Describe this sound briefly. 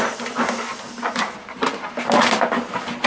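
A large flexible translucent plastic sheet being bent and handled against an aluminium tube frame: irregular rustling and scraping with knocks.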